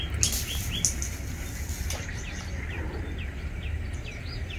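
A songbird calls over and over with short, falling chirps, a few each second, over a steady low rumble. Two brief hissy sounds come about half a second and a second in.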